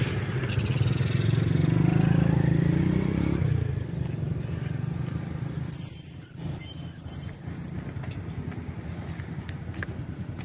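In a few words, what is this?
motorcycle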